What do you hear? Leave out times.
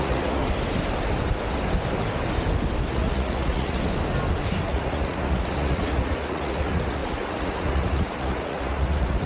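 Small waves washing up a sandy beach in a steady rush of surf, with wind buffeting the microphone.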